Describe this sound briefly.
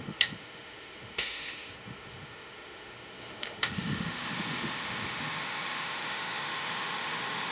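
A short burst of air hissing and a couple of clicks at the tire chuck.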